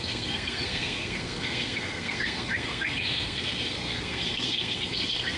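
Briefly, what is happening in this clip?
Several birds calling at once: a dense chorus of short, high chirps and quick trills, over a faint steady low background noise.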